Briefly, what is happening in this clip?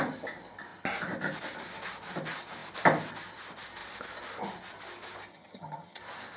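Cloth pad rubbing priming oil into stained wood veneer pieces set on a board, a soft scrubbing sound.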